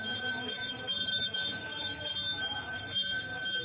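Temple bells ringing continuously: a steady, high, metallic ring that holds several tones at once.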